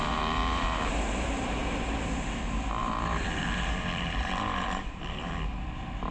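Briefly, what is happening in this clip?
Motocross bike engine running hard, its pitch rising and falling again and again as the throttle is worked.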